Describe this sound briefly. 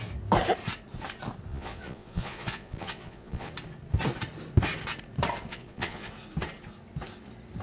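Child bouncing on a trampoline: a run of irregular soft thumps as feet land on the mat.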